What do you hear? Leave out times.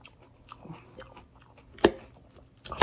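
A person chewing raw salad close to the microphone: wet, crunchy chewing with many small crackles and clicks.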